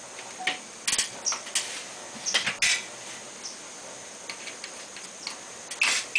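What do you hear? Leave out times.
Scattered clicks, knocks and clatters of hand work on a stepladder and with hand tools during air-conditioner installation work.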